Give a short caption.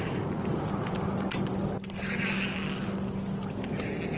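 Fishing reel being cranked to retrieve a lure.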